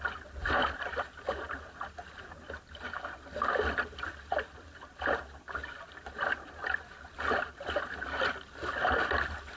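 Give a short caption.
Water splashing and rushing along the hull of a small wooden sailing dinghy as its bow cuts through a chop.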